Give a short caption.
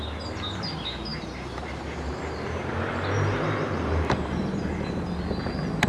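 Mallard drakes splashing on the water as they chase and scuffle.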